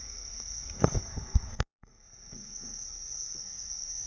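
Steady, high-pitched drone of a chorus of insects, with a few light knocks about a second in. The drone cuts out for a moment near the middle and fades back in.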